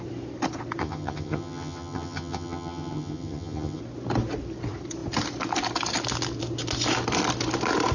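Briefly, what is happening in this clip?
Trading cards being handled by hand.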